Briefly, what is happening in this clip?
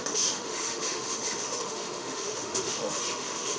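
Metal ladle stirring curry paste into coconut milk in an aluminium pot, with irregular short scrapes against the pot over a steady hiss.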